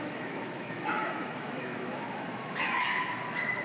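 Dogs yipping and whining over the steady chatter of a crowded, echoing exhibition hall, with short high-pitched calls about a second in and again near three seconds.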